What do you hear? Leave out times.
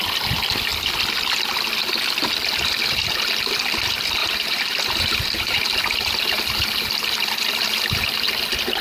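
Spring water pouring from a pipe into a stone-and-concrete trough.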